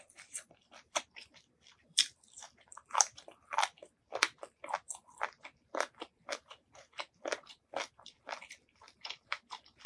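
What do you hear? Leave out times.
Close-miked eating sounds of blanched squid in a spicy Thai seafood salad.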